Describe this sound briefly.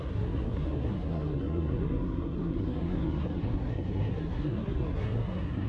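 Motorcycle engine running under way, heard with heavy wind rush over the microphone. The engine note rises slowly in pitch several times.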